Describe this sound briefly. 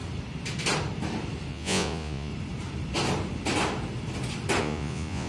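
Container freight train rolling past.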